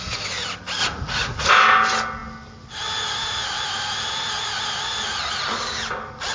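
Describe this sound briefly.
Cordless drill with a cobalt twist bit boring into the steel angle track, its motor whining steadily under load in several long runs, broken by short pauses.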